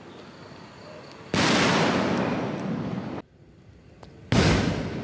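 Aerial firework shell bursting overhead: two loud bangs about three seconds apart, each followed by a long fading rumble.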